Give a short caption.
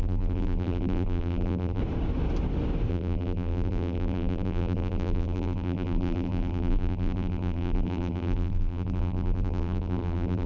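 A car driving along a winding road, heard from inside: a steady, loud low rumble of engine and tyre noise, with a faint engine hum that comes and goes.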